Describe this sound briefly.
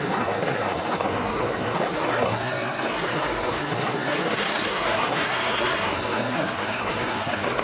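Small motorboat under way, its engine running steadily at cruising speed, mixed with rushing water and wind on the microphone.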